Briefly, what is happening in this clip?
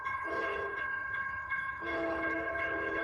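Railroad crossing bells ringing steadily at a level crossing, with flashing signals and gates down.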